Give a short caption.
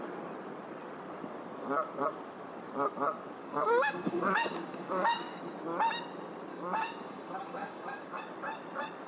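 Canada goose honking.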